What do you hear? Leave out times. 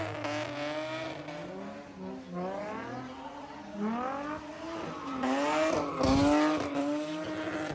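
A car doing donuts: its engine revving hard and held high, the pitch wavering up and down, over the squeal of spinning tyres.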